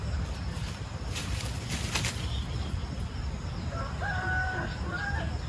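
A rooster crows once, faint, about three and a half seconds in, the call lasting around a second and a half. A short hissing rustle comes a couple of seconds earlier.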